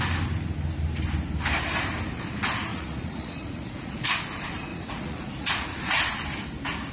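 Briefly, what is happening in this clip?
Thin sheet metal being cut with tin snips and handled, the sheet rattling and flexing.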